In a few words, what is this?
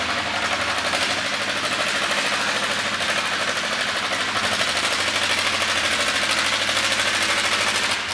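tractor engine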